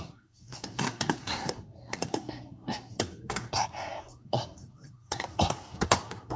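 Irregular taps and knocks with rustling, from things being handled right against the microphone.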